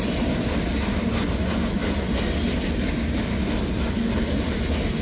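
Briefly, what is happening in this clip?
Freight cars of a manifest train rolling past at steady speed: a continuous rumble and clatter of steel wheels over the rails, with short high-pitched wheel squeals now and then.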